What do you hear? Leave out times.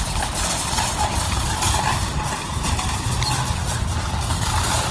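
Footsteps on asphalt with the rattle of a metal shopping cart's wheels as it is pushed along the road, an irregular clatter of small knocks.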